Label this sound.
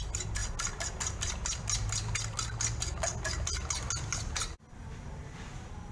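egg beating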